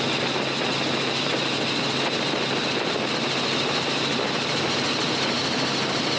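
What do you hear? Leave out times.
Helicopter engine and rotor noise heard from inside the cabin, running loud and steady.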